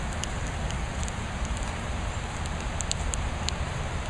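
Steady outdoor noise with a low rumble and a hiss, broken by scattered light crackles and ticks.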